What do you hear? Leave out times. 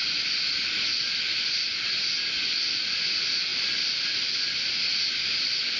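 A steady, high-pitched chorus of insects in sunlit bushland, an unbroken shrill drone that does not change.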